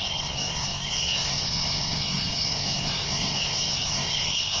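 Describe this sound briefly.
Radio-controlled model helicopter flying overhead: its motor and rotor give a steady, high-pitched whine.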